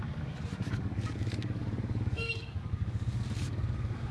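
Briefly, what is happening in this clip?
A cleaver chopping and shaving the fibrous husk of a young coconut: a run of sharp, irregular chops. Under it runs a steady low rumble of engines.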